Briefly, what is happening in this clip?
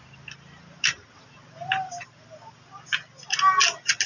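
Scattered small clicks and taps of bolts and a metal bracket being handled and set onto an angle grinder's gear head.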